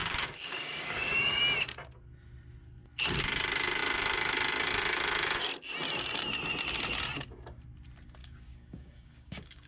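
Cordless Milwaukee M18 Fuel impact wrench hammering suspension bolts loose, in two bursts of a couple of seconds each. After each burst comes a quieter, higher motor whine as the freed nut spins off without hammering. A few light metallic knocks follow near the end.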